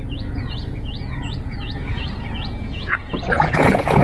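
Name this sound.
water splashing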